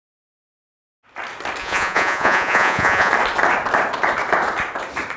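Audience applauding. The clapping starts abruptly about half a second in and dies away near the end.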